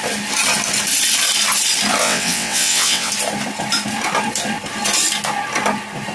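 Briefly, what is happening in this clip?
Paras electric coin sorter running, a dense stream of coins clinking as they are sorted and drop into the clear bins around its base, over a steady motor hum.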